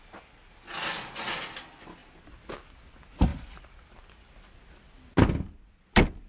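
An SUV's rear door swung shut with two heavy thumps near the end, the second a sharp slam, after a plastic kerosene can is set down with a knock in the cargo area and some handling rustle.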